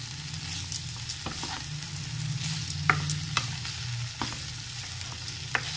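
Fusilli pasta and vegetables in masala being stirred and tossed with a spatula in a non-stick frying pan over a gas flame, sizzling lightly, with scattered scrapes and taps of the spatula on the pan. A low steady hum runs underneath.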